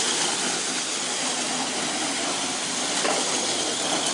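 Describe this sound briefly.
Axial SCX10 electric RC crawler running, its motor and gears whining and rising and falling in pitch with the throttle, with dry leaves rustling throughout. A few sharp clicks.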